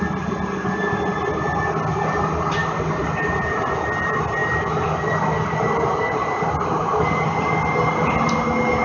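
Siemens S200 light rail car running along the track, heard from inside the passenger cabin: a steady rumble of wheels and running gear, with a thin high whine that rises slowly in pitch.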